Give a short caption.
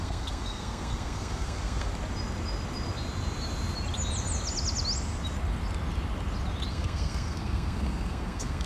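Outdoor ambience: small birds chirping over a steady low rumble.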